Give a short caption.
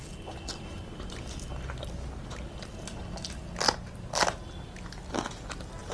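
Close-miked eating: chewing of rice and curry eaten by hand, with sharp crunchy bites of raw green chilli.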